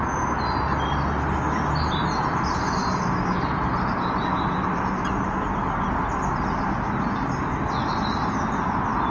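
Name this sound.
bird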